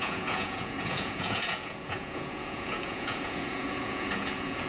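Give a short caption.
Hitachi excavator's diesel engine running steadily under load as it digs and swings.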